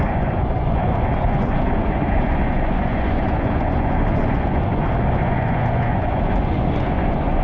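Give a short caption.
Steady road noise of a vehicle driving on a wet road in rain: engine, tyre and wind noise running together without a break.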